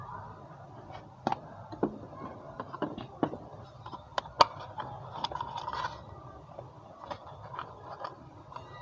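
Small scissors snipping and crunching through the thin red plastic of a Harpic toilet-cleaner bottle: a run of sharp, irregular clicks, the loudest about four and a half seconds in. Near the end the cut plastic pieces are handled, with a few softer clicks.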